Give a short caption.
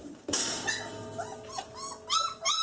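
Twenty-day-old German Shepherd puppies whimpering and squealing.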